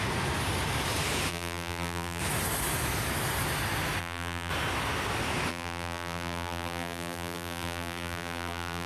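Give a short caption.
Boeing 737-800's CFM56-7B turbofan engines on final approach, a steady jet rumble that grows louder as the airliner comes in low.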